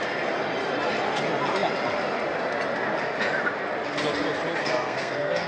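Steady crowd chatter in a busy hall, with scattered light metallic clinks and rattles from a full suit of steel plate armour as its wearer walks.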